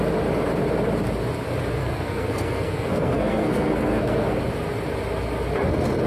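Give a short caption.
Canal express boat's diesel engine running steadily under way, a loud low drone with rushing water and wind.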